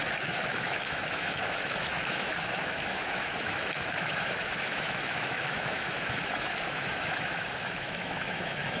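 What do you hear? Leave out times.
Storm-swollen creek running high and fast, brown floodwater rushing and churning as steady whitewater, heard with the microphone just above the water surface.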